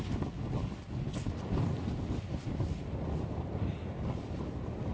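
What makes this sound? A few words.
wind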